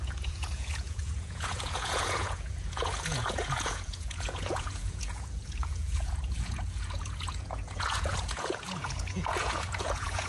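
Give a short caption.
Water splashing and sloshing in irregular bursts, with small clicks and trickles.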